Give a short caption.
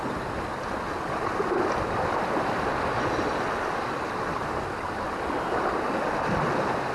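Sea surf washing steadily over rocks, with a little wind on the microphone.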